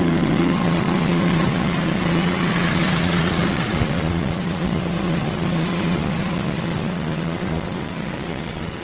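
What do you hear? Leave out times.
Busy city road traffic.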